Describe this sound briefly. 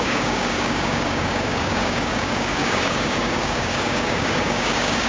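Rhine Falls rushing: a loud, unbroken roar of falling and churning water, with wind buffeting the microphone now and then and a low steady hum underneath.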